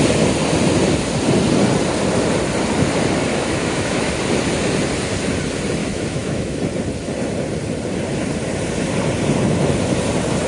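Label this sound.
ocean surf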